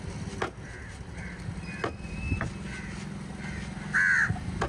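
Heavy broad-bladed knife chopping fish on a wooden stump block, four sharp chops spaced a second or more apart. A crow caws once about four seconds in.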